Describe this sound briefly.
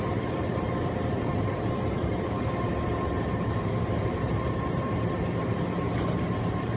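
Hydraulic power unit of a vertical metal chip briquetting press running steadily.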